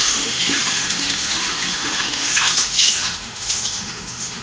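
Water running steadily from a tap pipe into a plastic basin.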